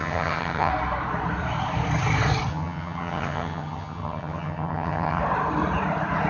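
Road traffic: cars and other vehicles running past, a steady rumble that swells briefly about two seconds in as one passes closer.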